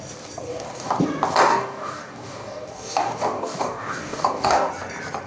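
Hands kneading and pressing an oily semolina dough studded with chopped dry fruits in a bowl. Soft squishing and scraping comes through, with fingers and knuckles knocking against the bowl's side several times.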